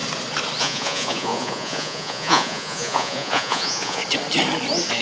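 Short, high animal calls that sweep up and down in pitch, a few times, over a low continuous murmur.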